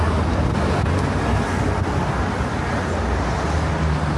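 Street traffic ambience: a steady wash of traffic noise under a low engine hum, with two brief knocks about one and two seconds in.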